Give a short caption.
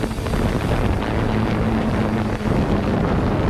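Quadcopter drone's motors and propellers running steadily, a constant hum with a low tone that shifts slightly in pitch now and then, mixed with wind rushing over the microphone.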